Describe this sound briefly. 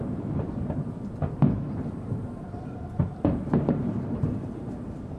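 Fireworks display.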